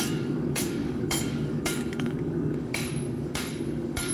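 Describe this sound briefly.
Hand hammer striking a red-hot rail-steel axe head clamped in a vise.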